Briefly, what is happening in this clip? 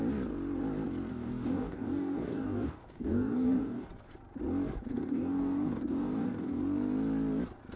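KTM EXC 300 two-stroke enduro bike engine revving up and down under load on a rough uphill climb.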